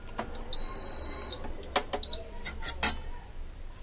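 Electric cooktop's touch-control panel beeping as its buttons are pressed: one long high beep about a second in, then a short beep a little after two seconds. A few light clicks and knocks are heard between the beeps.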